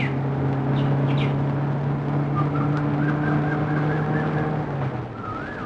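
Car engine running steadily as a saloon car pulls up, its hum dropping away about four and a half seconds in as it comes to a stop. Birds chirp a few times near the start.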